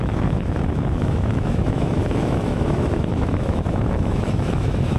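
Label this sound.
buggy engine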